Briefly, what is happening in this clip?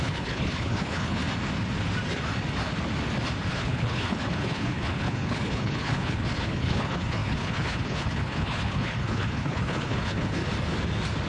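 Freight train of rail tank wagons rolling past: a steady, loud noise of wagons and wheels on the track.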